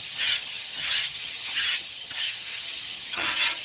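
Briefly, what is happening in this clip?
Homemade hash brown potatoes sizzling loudly on the hot steel of a Blackstone 22-inch griddle, with water thrown down to steam them, as a metal spatula scrapes and turns them over and over.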